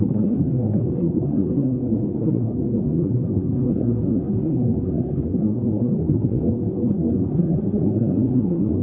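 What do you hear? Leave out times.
Airbus A320 on its takeoff roll heard from inside the cabin: a loud, steady roar of the engines at takeoff thrust.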